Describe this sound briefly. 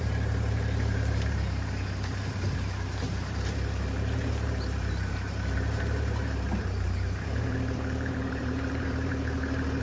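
Safari vehicle's engine running steadily as a low hum.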